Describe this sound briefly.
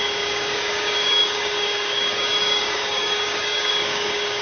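Electric hand mixer running at one steady speed, its beaters whipping thick heavy cream on toward butter, with a steady motor whine.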